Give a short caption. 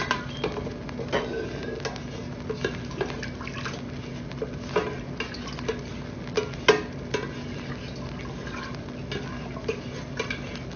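Thick dal simmering in a pot, bubbling with irregular soft pops over a faint steady hum.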